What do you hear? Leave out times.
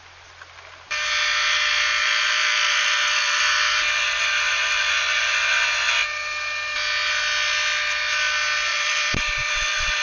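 Optimum D180x300 mini metal lathe running with a steady motor whine while its tool turns a wooden blank held between a drive center and a live center, with a high hiss from the cut.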